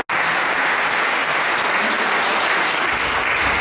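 Spectators clapping after a point in a table tennis match, with a brief dropout about a quarter of a second in.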